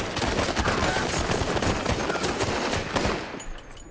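Sustained rapid gunfire recorded by a police car's dashcam, many shots overlapping in a dense fusillade. It stops about three and a half seconds in, leaving a few single cracks.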